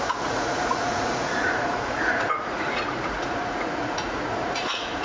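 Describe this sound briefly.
Steady hiss of a gas wok burner and broth boiling in a wok, with a faint steady tone underneath.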